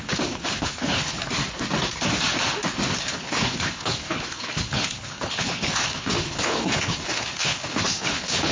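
Hailstorm: large hailstones pelting down, a dense, irregular run of sharp knocks and bangs, several a second, over a steady hiss of falling ice and rain.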